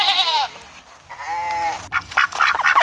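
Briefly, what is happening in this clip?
A sequence of animal calls.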